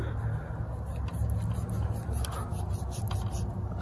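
Knife cutting through a gray squirrel's hide under the tail to start skinning it: a run of short, irregular scratchy cuts from about a second in, over a low steady rumble.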